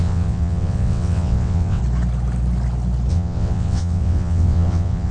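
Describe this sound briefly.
A boat engine droning steadily at a low pitch, with water and wind noise over it.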